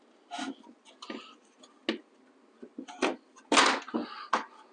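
Wooden screen-door frame pieces being shifted and knocked into place on a workbench: a string of irregular knocks and clacks, the loudest about three and a half seconds in.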